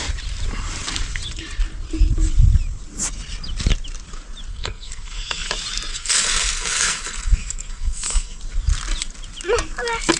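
Outdoor handling sounds as wild green stalks are sorted between a metal pot and an aluminium tray: scattered clicks and knocks, with a longer rustle about two thirds of the way in. A low wind rumble runs underneath, with a few faint animal calls.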